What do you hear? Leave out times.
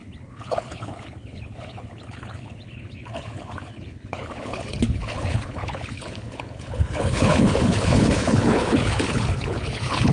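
Water sloshing and splashing as a man wades through shallow floodwater.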